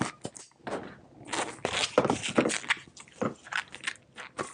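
Latex 260 modelling balloon being handled after inflation: irregular rubbing and scraping of the latex against hands and clothing, with a few short clicks and knocks as the hand pump is pulled off and put down.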